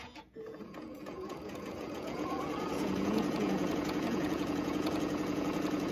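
Electric sewing machine stitching fabric. The motor and needle speed up over the first couple of seconds, then run at a steady, rapid pace.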